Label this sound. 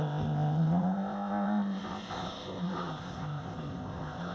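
car engine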